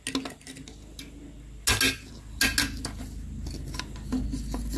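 Small metal clicks and taps of needle-nose pliers, a spring and steel levers as a governor spring is hooked onto the actuator lever of a diesel injection pump and the top lever assembly is set back in place. The loudest are four sharp clicks in the middle.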